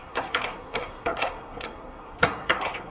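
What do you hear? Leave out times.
Hydraulic shop press being worked to push a shaft out of a bearing held in a bearing splitter, from a VW bus gear reduction box.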